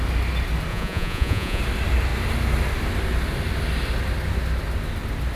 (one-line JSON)
{"title": "Yangmei, Taoyuan - Traffic Noise", "date": "2013-08-14 12:06:00", "description": "Noon, the streets of the community, traffic noise, Sony PCM D50+ Soundman OKM II", "latitude": "24.92", "longitude": "121.18", "altitude": "195", "timezone": "Asia/Taipei"}